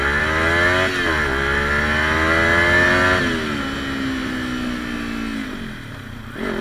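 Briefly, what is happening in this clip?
Sport motorcycle engine accelerating.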